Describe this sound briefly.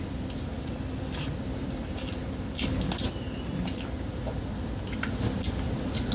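Fingers mixing rice and curry on a plate.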